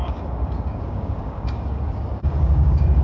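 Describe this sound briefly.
Outdoor background noise.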